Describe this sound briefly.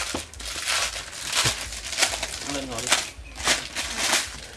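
Irregular rustling and crinkling: a string of short scratchy noises.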